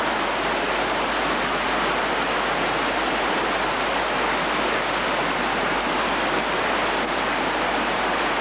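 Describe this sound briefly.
Waterfall: water cascading down a rock face, a steady, unbroken rushing.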